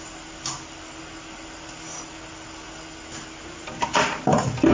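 Steady low room hum, then near the end a few loud rustles and knocks as a freshly cooked roti is handled close to the microphone.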